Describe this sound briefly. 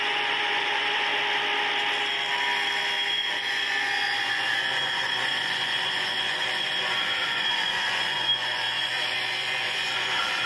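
Milwaukee cordless angle grinder grinding steadily against an ATV swingarm, taking the old spot-welded mounts off, with a continuous whine over the scrape of the disc on metal.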